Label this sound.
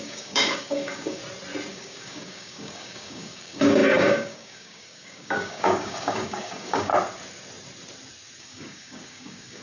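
frying pan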